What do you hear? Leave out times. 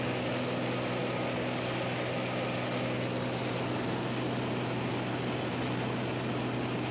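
Light aircraft's piston engine and propeller droning steadily, heard from inside the cabin while the plane climbs.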